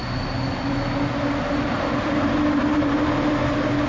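An EP07 electric locomotive hauling passenger coaches passes close by, its running noise and low hum growing louder. The hum edges slightly up in pitch, and the sound is loudest about two and a half seconds in.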